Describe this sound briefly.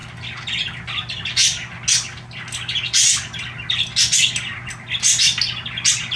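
Pet budgerigars chattering steadily, with frequent sharp, high chirps at irregular intervals.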